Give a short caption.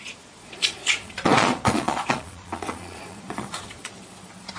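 Small hard-plastic dollhouse furniture pieces being handled and set down on a wooden board.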